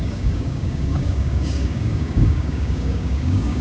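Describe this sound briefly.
Car engines heard from inside a car's cabin, running and revving, their pitch rising and falling repeatedly.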